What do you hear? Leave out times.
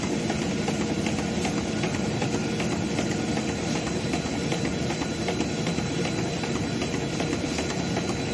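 Rolam LC Series automatic folder gluer running at speed, its chain conveyors carrying cardboard box blanks through the machine. The noise is a steady, dense mechanical rattle with a constant low hum and a faint high whine.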